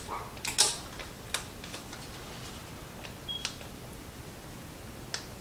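A few scattered light clicks and taps from a packet of Mediterranean spice blend being shaken and tapped out over chickpeas. The loudest tap comes about a second in.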